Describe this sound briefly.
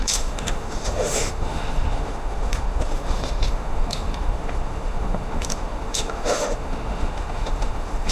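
Chewing and wet mouth smacks of a person eating rice with pinakbet (pork and vegetables), a steady run of small clicks with a few louder smacks.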